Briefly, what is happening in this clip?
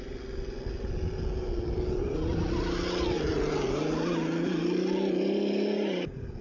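Electric motor and geared drivetrain of an FTX Kanyon scale RC crawler whining as it crawls over dirt mounds. The pitch rises and falls with the throttle. A low rumble underneath cuts out and returns abruptly a few times.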